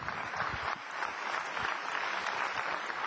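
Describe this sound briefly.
An audience applauding, with steady clapping throughout.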